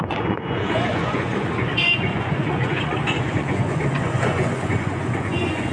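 Steady street traffic, with a short horn toot about one and a half seconds in.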